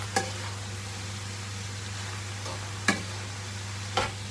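Sautéed bean sprouts and vegetables sizzling in a pan as they are stirred, with a few sharp clacks of the stirring utensil against the pan.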